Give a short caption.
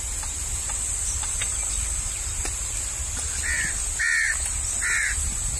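Crow cawing.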